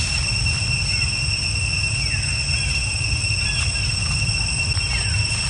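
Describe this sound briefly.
Steady high-pitched insect chorus over a low rumble.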